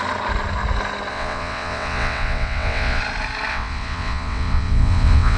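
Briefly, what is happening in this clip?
60-class radio-controlled helicopter in flight, a steady whine of engine and rotors that sweeps up and down in pitch as it flies past and turns.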